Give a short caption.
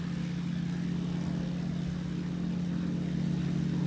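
Tecnam P2002 Sierra light sport aircraft's Rotax 912 four-cylinder engine and propeller at takeoff power.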